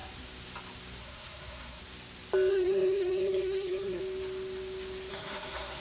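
A meditation bell struck once about two seconds in, ringing a clear tone that slowly fades, closing a period of silent meditation. Before it, quiet room tone with a few faint ticks.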